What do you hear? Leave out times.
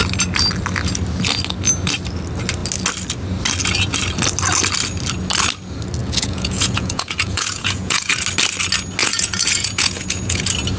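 Combat boots stomping on and crushing a broken wall sconce: a rapid, irregular run of sharp crunches, cracks and clinks as the white shade fragments and brass lamp fittings are ground against concrete.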